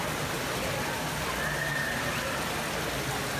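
Steady rush of water falling down a rock wall and splashing into a pool.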